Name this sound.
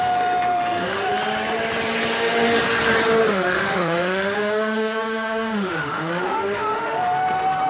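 drifting car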